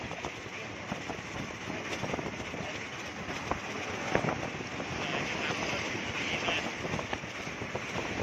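Heavy trucks passing on a highway: a steady rumble of diesel engines and tyres on the road, with wind buffeting the microphone.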